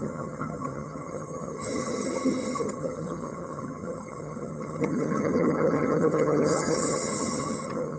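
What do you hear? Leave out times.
Scuba diver's open-circuit regulator breathing underwater: a short high hiss on each inhalation and a longer rush of bubbles on each exhalation, about four breaths in a slow, even cycle.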